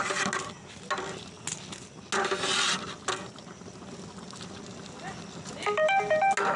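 A metal ladle stirring chunks of beef in a large degh, knocking and scraping against the pot in several separate strokes.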